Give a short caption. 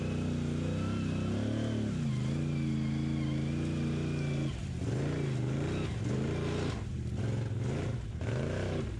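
Can-Am Outlander XMR 850 ATV's V-twin engine revving up and down again and again as it is ridden, the pitch rising and falling throughout.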